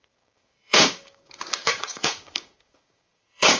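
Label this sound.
crossbow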